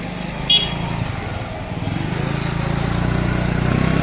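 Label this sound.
motor scooter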